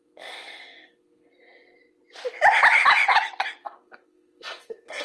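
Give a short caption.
A person laughing in bursts over a faint steady hum.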